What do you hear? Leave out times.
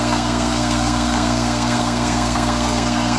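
Aquarium equipment running: a steady hum with trickling water, unchanging throughout.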